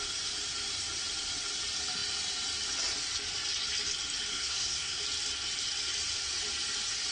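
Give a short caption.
Tap water running steadily into a sink.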